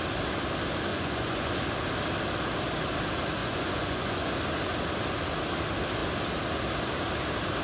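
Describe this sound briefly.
Small creek waterfall, water pouring steadily over the drop in an even, unbroken rush of noise.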